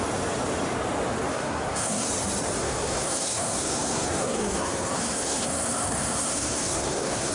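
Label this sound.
compressed air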